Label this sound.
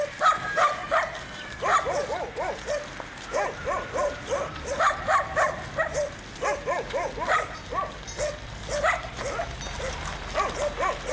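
dog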